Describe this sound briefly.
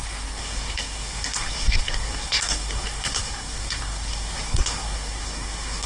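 Scattered clicks of a computer mouse and keyboard while working in a drawing program.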